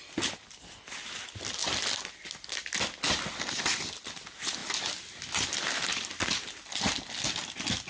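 Suit catalogues and fabric being handled: irregular rustling and crinkling with soft knocks and taps as pieces are picked up and moved.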